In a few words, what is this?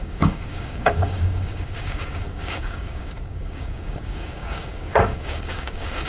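cloth rubbing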